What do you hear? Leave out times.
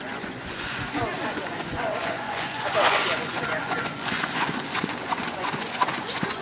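Hoofbeats of a ridden horse moving over a sand arena, a steady run of soft clip-clops.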